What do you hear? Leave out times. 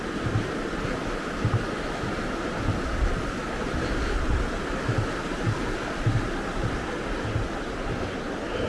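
River water rushing steadily over stones, with regular soft low thumps of footsteps on a wooden footbridge.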